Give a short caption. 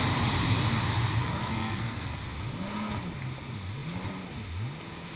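Kawasaki Jet Ski running hard with the throttle worked up and down, its engine pitch rising and falling over and over.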